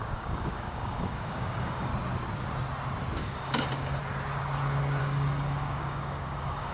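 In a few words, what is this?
motor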